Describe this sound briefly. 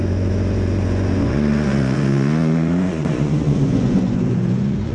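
Engine of a snow vehicle under way over snow.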